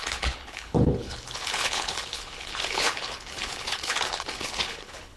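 Parts packaging crinkling and rustling as it is handled and opened by hand, with a soft thump about half a second in.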